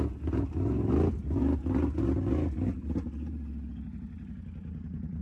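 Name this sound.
ATV engine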